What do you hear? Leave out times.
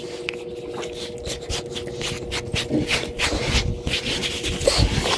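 Irregular rubbing and scraping strokes against a horse's coat, right at the microphone.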